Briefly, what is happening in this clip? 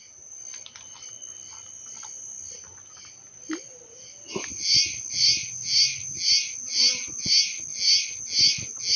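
Forest insects calling.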